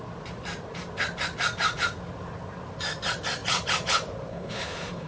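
Aerosol can of MAF sensor cleaner spraying through its straw into a mass airflow sensor. It gives two quick runs of short squirts, about five a second, then three longer sprays near the end.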